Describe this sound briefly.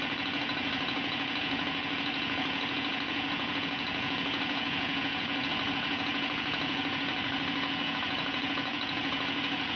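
Batliboi vertical milling machine side-milling the curved edge of a steel plate with an end mill: a steady machine hum with the continuous grinding hiss of the cutter taking metal off.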